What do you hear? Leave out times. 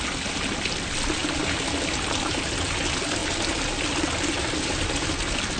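Water fountain splashing and trickling steadily into a pool, a continuous even rush of falling water with a slightly louder splash now and then.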